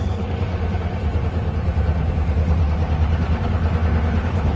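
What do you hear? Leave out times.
Norfolk Southern diesel freight locomotive approaching and passing, its engine a steady low rumble that grows louder as it nears.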